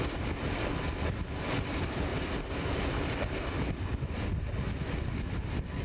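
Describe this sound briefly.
DE II diesel multiple unit running at steady speed: a continuous rumble of engine and wheels on rail, with wind on the microphone and a few sharp clicks as the wheels pass over rail joints.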